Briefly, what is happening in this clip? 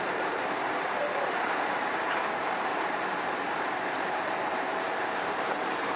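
Interior running sound of a Kintetsu 2430 series electric train at speed: steady wheel, motor and rolling noise with a steady hum, and a few sharp clacks of the wheels over rail joints.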